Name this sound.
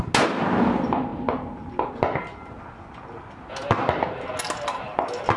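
rifle gunshot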